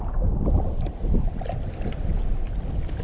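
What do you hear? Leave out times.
Strong wind buffeting the microphone in a deep rumble, with choppy waves splashing against a sea kayak's hull and paddle.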